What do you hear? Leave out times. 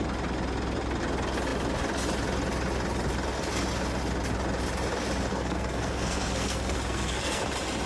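Compact track loader's engine idling steadily, an even low hum.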